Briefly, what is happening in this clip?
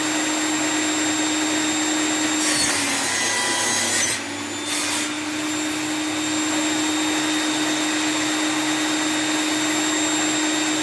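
A woodworking machine's electric motor running while cutting a board, its pitch sagging and recovering as it takes the load.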